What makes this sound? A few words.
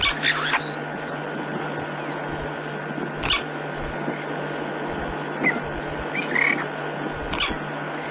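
wildlife ambience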